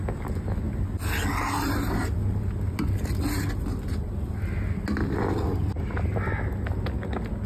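Crows cawing a few times, harsh calls with the longest about a second in, over a low steady hum. Sharp knocks of the stirring spoon against the karahi come in between; the loudest is about halfway through.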